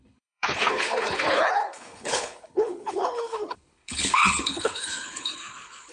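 Dogs barking and whining in several separate bursts, starting about half a second in and pausing briefly near the middle.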